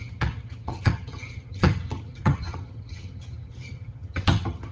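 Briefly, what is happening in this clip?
Basketball bouncing on a wet concrete slab: about eight separate sharp bounces at uneven gaps.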